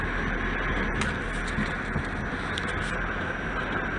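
Subway train running, heard from inside the car: a loud, steady rumble and rattle of the wheels on the track, with a steady high whine above it.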